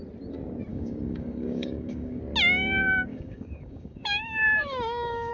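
Tabby cat meowing repeatedly: four meows in the second half, each starting high and sliding down in pitch, the last one held longer.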